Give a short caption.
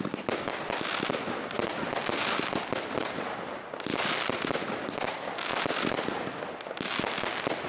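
Fireworks display.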